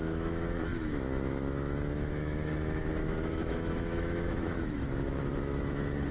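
KTM Duke 390's single-cylinder engine pulling hard under acceleration, its pitch climbing steadily. It shifts up twice, about half a second in and again about four and a half seconds in, the pitch dropping at each change and climbing again.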